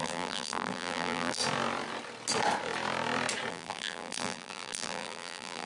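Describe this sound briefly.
Two Beyblade tops, Samurai Ifrit E230CGF and Ninja Salamander SW145SD, spinning and whirring in a plastic stadium, with sharp plastic clacks each time they hit each other or the stadium wall.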